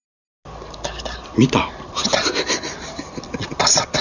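Dead silence at first, then scratchy rubbing and brushing sounds with sharp clicks close to the microphone: handling noise. A short voice-like sound comes about one and a half seconds in.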